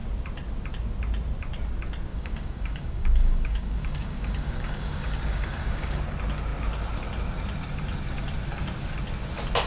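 Hornby Santa's Express model train running on its track: a rapid, even ticking from the loco's wheels and mechanism, with a faint motor hum as it passes close by. A dull thump about a third of the way in and a sharp click near the end.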